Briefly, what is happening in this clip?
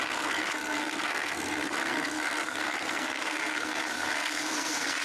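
Riding noise picked up by a bicycle-mounted rear camera on a road bike in motion.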